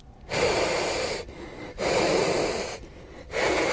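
A goose hissing three times, each hiss about a second long with short gaps between.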